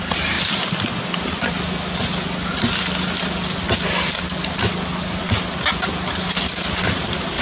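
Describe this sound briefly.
A machete-style knife chopping into soil, roots and leaf litter at the base of a bamboo clump to dig out a bamboo shoot: a dozen or so sharp strikes at uneven intervals.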